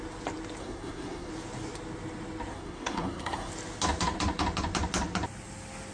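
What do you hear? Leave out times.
Wooden spoon stirring a thick stew in a stainless steel pot, knocking against the pot's side with scattered clicks.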